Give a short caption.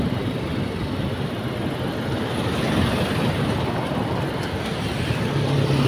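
Road traffic passing close by: cars, trucks and motorcycles running over a steady road noise, with a few louder swells as vehicles go past.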